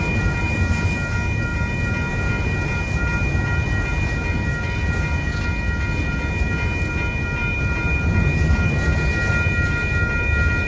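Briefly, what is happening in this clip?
Freight train rolling past close by: autorack cars running over the rails with a steady low rumble. The grade-crossing signal bell rings throughout.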